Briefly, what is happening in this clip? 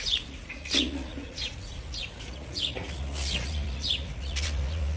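Small birds chirping.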